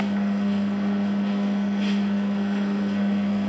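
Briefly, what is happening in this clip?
Wire-feed welder arc crackling in two bursts.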